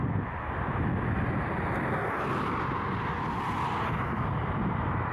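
ET22 electric locomotive hauling a container freight train past at very low speed: a steady running noise that swells about two to four seconds in.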